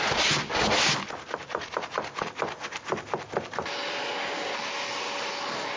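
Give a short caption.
Brushes scrubbing soapy, foam-covered car parts (a car battery, the underbody, an engine part) in quick back-and-forth strokes.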